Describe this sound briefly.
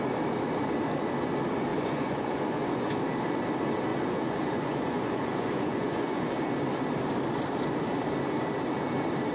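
Cabin noise of an Airbus A320-232 in flight, heard from a window seat beside its IAE V2500 engine: a loud, even rush of air and engine noise with a thin, steady high-pitched tone held over it.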